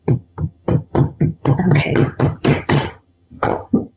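Ink pad repeatedly tapped onto a clear stamp on an acrylic block to ink it, a quick run of short knocks about four a second.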